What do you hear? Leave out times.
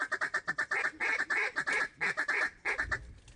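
Hunter's mallard duck call blown close by: rapid runs of loud quacks and chatter with short pauses between runs, calling in an incoming duck.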